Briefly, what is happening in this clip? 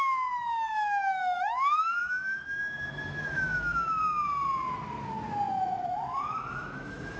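Scania P360 fire engine's diesel engine running steadily.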